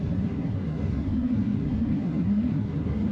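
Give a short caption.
Ferry's engines running steadily underway, a low drone with a steady rushing noise over it.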